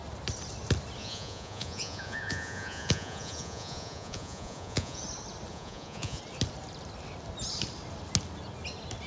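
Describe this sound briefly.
Birds chirping and calling in short bursts throughout.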